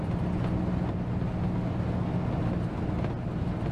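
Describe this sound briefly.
Medium bus's engine and road noise heard from inside the cabin while driving, a steady loud drone with a low engine hum.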